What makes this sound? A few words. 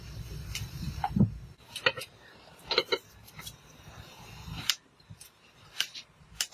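cooking utensils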